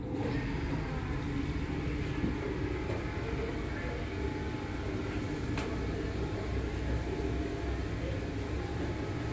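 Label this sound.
platform lift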